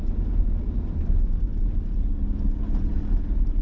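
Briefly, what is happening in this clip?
Engine and low road rumble of a vehicle being driven, heard from inside the cabin.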